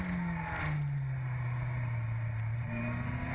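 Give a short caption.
A superbike's inline-four engine running hard at high revs on a track lap, its pitch swelling and easing through the corners.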